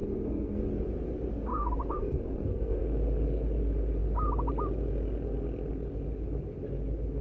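Zebra dove (perkutut) cooing: three short phrases of four or five quick notes each, about every three seconds, over a steady low rumble.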